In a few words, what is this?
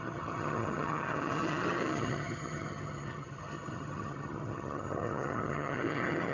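ocean waves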